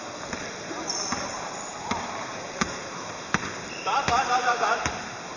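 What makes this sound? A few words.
basketball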